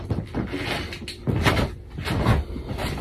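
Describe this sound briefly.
Scattered small clicks, knocks and rustles of someone handling and moving things while rummaging for an item.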